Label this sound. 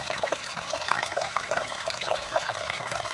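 running water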